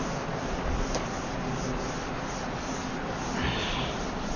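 Whiteboard duster rubbing back and forth across a whiteboard, erasing marker writing, in even strokes about two a second.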